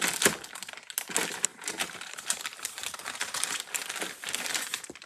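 Clear plastic zip-top bag crinkling as a hand rummages through it, with dry-erase markers clicking against each other inside, in irregular crackles and clicks.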